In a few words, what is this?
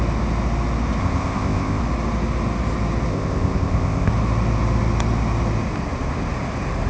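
transporter engine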